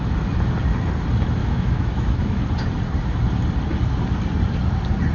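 Homemade vortex water fountain running, its motor giving a steady low hum and rumble.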